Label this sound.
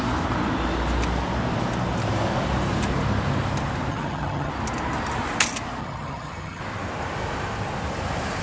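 traffic noise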